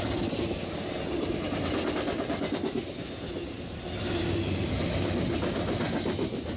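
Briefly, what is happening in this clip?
CSX double-stack intermodal container train rolling past close by: steady wheel rumble and clickety-clack of the well cars' wheels over the rail.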